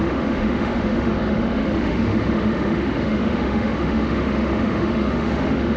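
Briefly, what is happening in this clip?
Caterpillar 420F IT backhoe loader's diesel engine running steadily under hydraulic load while the backhoe arm is worked.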